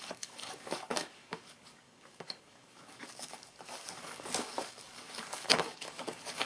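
Scissors cutting into a cardboard shipping box, and hands tearing and handling the cardboard: irregular sharp clicks and crackles, with a quieter lull about two seconds in.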